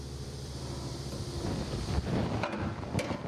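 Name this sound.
hand tools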